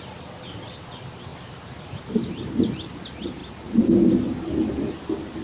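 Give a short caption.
Small birds chirping: a scatter of short, high chirps, each falling in pitch, over a faint steady background hiss.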